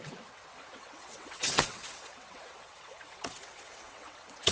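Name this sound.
rain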